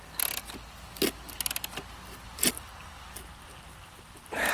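A few sharp metal clicks, with a louder scrape near the end, as a pedal is turned by hand and threaded into a bicycle-style crank arm.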